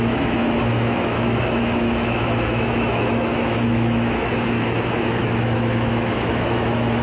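CPTM Série 8000 electric multiple unit rolling slowly into the platform and coming to a stop, with a steady rumble and a low hum that comes and goes.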